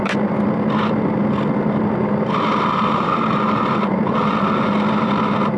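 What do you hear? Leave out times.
Drill press motor running steadily, spinning a wooden workpiece as a makeshift lathe, while a hand tool held against the turning wood scrapes it. The scraping comes and goes as the tool touches and lifts.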